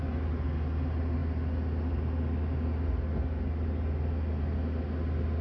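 2016 Case 580ST backhoe loader's diesel engine running steadily, heard from inside the cab. It cuts off abruptly near the end.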